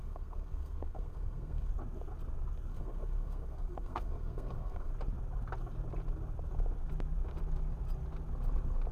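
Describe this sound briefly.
Jeep driving a rough, muddy dirt trail, heard from inside the cab: a steady low engine and drivetrain rumble, with frequent irregular knocks and rattles as it bumps over ruts and potholes.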